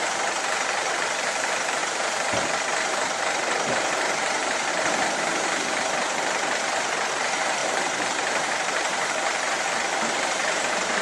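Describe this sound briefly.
Dodge-Barreiros C20 truck's diesel engine running steadily.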